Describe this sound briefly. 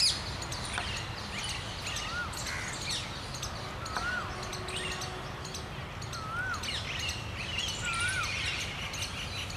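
Birds chirping and calling in the trees.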